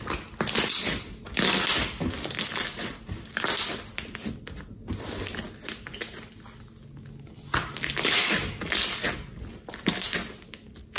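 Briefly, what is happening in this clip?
Hands squeezing, stretching and folding a thick slime, giving irregular wet crackles and pops as trapped air bursts through it, in loud clusters a few times.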